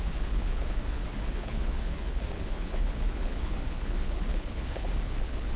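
Sparse, faint clicks of a computer mouse, roughly one a second, over a steady low hum.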